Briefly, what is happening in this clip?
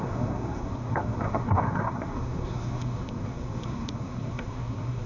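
Fireworks shells bursting in the sky, one sharp bang at a time.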